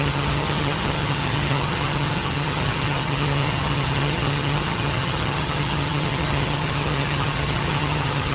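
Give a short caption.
Helicopter in flight: a loud, steady drone of rotor and engine, heaviest at the low end, holding level without change.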